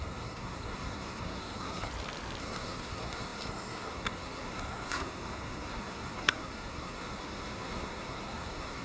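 Steady rush of a rocky creek's running water, with a few faint light clicks in the middle.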